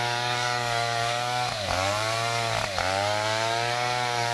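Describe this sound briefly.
Stihl MS070 chainsaw, a large single-cylinder two-stroke, running at full throttle while sawing through a thick felled log. Its note swings down and up several times early on.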